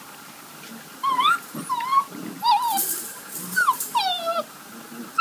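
Border Collie puppies yipping and whining as they play-fight: a string of short high yelps that bend up and down in pitch, starting about half a second in, with the loudest near the end.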